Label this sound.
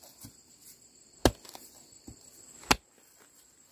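hoe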